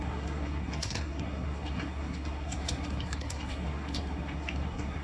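A Shih Tzu chewing small dry dog treats: a quick, irregular run of crisp crunching clicks over a faint steady low hum.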